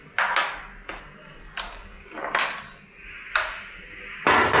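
The action of an 1830s Kuchenreuter bellows airgun being worked by hand: a series of separate metallic clicks and knocks, the loudest two close together near the end.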